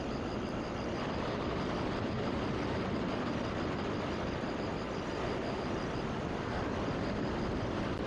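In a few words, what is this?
rail vehicle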